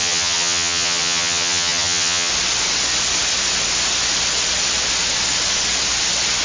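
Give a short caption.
Steady static hiss with a faint low hum beneath it and no voice coming through. This is the sign of a dropped-out sound feed.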